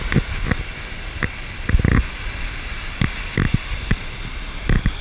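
Irregular sharp taps and knocks on a waterproof camera housing, about a dozen in a few seconds, over a muffled low rumble.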